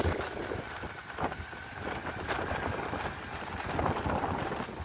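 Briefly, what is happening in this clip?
Small motorcycle engine running while riding, with wind buffeting the microphone.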